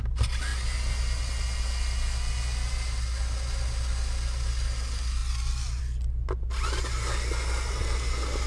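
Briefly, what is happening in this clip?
Electric screwdriver's small motor whirring as it backs out the laptop's bottom-cover screws, in several runs broken by short pauses, with its pitch shifting under changing load.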